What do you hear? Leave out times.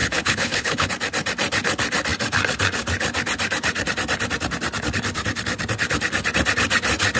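A carrot being grated by hand on a flat metal grater with a catch container.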